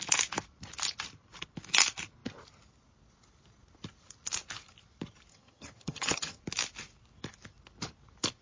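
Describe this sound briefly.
Hands pressing, poking and stretching glossy slime.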